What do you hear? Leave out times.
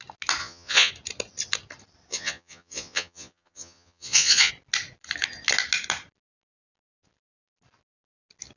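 Battery adhesive crackling and tearing as the battery of a Samsung Galaxy A20 is peeled out of its frame, the heavy glue softened with isopropyl alcohol, mixed with crinkling of the battery's foil wrap.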